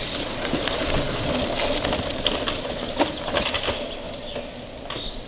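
Mountain bike rolling past on a leaf-strewn dirt trail: tyres crackling over dry leaves and twigs, with scattered clicks and knocks. A short high chirp sounds near the end.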